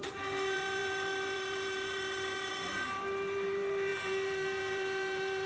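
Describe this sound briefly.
High-speed router spindle of a flatbed CNC cutting plotter milling acrylic sheet.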